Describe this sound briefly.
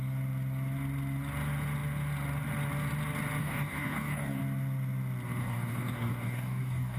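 Stand-up jet ski engine running at a steady cruising speed under way, its drone shifting a little in pitch now and then, over a rush of water and spray.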